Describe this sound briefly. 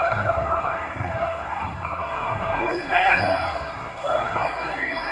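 Basketball being dribbled on a hardwood gym floor, with sneakers squeaking and the indistinct voices of players calling out, echoing in a large gym.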